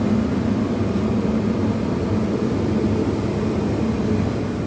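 Forced-air turbo heaters running steadily: a continuous low hum with a hiss above it.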